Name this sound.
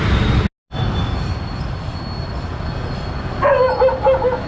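traffic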